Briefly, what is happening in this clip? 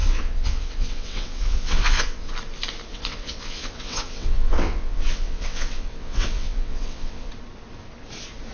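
Trading cards and foil card packs being handled by hand.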